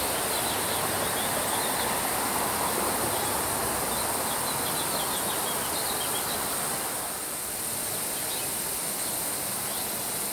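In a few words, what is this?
rain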